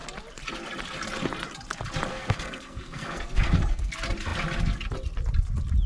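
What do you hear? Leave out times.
Water running from a hose into a large metal cooking pot partly full of water, splashing and gurgling as the pot fills.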